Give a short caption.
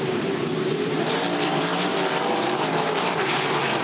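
A pack of winged sprint cars' V8 engines running at racing speed around a dirt oval, many engine notes overlapping and rising and falling without a break as the cars come around and pass.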